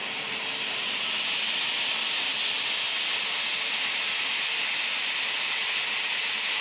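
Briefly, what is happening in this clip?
TOS Svitavy PKSN 32A crawler-feed multi-rip saw running after switch-on: its 45 kW main motor and spinning saw blade make a steady whirring hum with a high whine.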